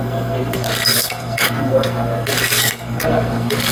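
Nugget ice scooped with a plastic scoop from a countertop ice maker's bin and tipped into a glass mason jar: a series of short rattling, scraping clatters of ice against plastic and glass, over a steady low hum.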